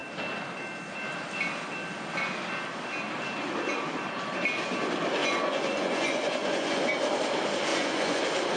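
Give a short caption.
Metra commuter train passing close by, its cars rumbling and clattering on the rails.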